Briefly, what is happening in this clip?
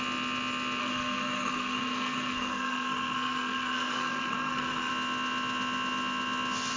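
CR926 common rail test bench running an injector test: its drive motor and high-pressure pump give a steady hum with several constant high whining tones.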